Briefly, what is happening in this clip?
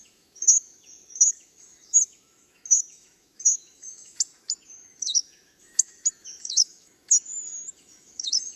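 Hawfinch calls.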